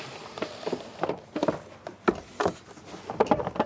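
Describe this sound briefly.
Portable plastic fridge being shifted and set into place on a carpeted platform: irregular light knocks, bumps and scrapes of its plastic case.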